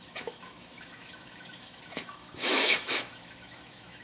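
A faint steady trickle of aquarium water, broken about two and a half seconds in by a short, sharp burst of breath from a person, then a smaller puff just after.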